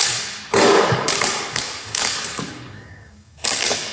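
A plastic water bottle being flipped onto a wooden table: a run of sharp knocks and clatters as it lands and topples, with a brief hush about three seconds in.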